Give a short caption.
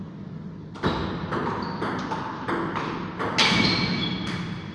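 Table tennis ball being hit back and forth between paddles and bouncing on the table: runs of quick, sharp clicks, several with a short high ring. Pauses between points separate the runs.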